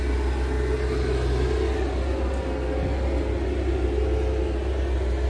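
Skid steer loader's engine running steadily with a loud, even drone.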